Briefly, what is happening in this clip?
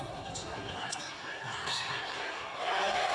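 Game sound of a basketball game in an arena: the ball bouncing on the hardwood court, with voices in the hall.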